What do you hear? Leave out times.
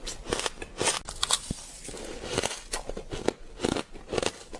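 Close-miked crunching and chewing of mouthfuls of shaved ice, mixed with a metal spoon scraping through shaved ice in a metal bowl: a dense run of crackly crunches.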